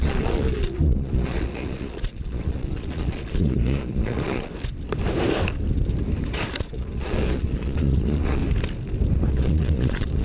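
Wind buffeting the microphone during a downhill ski run, with skis running through fresh snow. The rumble swells and eases every second or two with the skier's speed and turns.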